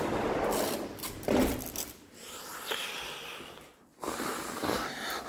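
Steady street noise, then a door pulled shut with a single thud about a second in, after which the street noise is cut off. The rest is near quiet, with a few faint rustles.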